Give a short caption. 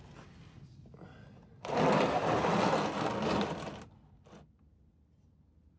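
Plastic oil drain pan pushed across a concrete garage floor: light scuffing and knocks.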